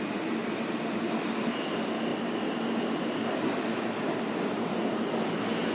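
R160 subway train moving past along the platform, a steady rumble of wheels and traction motors. A low hum runs throughout, with a thin high whine that comes and goes.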